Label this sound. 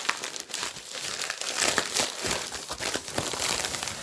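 plastic packaging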